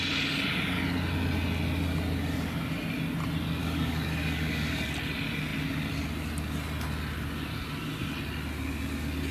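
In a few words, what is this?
forage harvester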